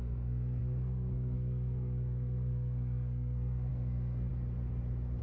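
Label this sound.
car engine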